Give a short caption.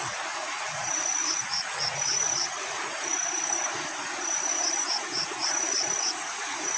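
An insect, cricket-like, calling over and over in a high-pitched pattern.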